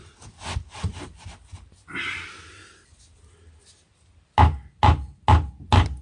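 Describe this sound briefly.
Schist floor stones being handled and knocked into place: scattered clicks and knocks.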